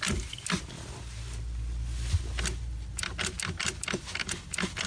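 Irregular sharp clicks and small plastic snaps of hand work at the clutch pedal, as zip ties are snipped off the compressed helper spring, over a low steady rumble.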